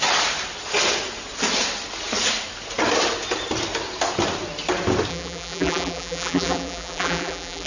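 Footsteps of a person walking at a steady pace, about one and a half steps a second.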